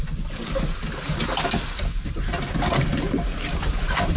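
Scattered clicks, knocks and rustles of hens moving about and pecking on straw-covered wooden boards as a hen is pushed along by hand.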